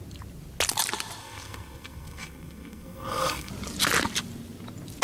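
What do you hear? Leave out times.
A man eating: a few short wet bites and chewing sounds.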